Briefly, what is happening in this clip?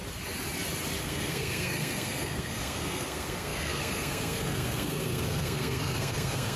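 Road traffic on a busy street.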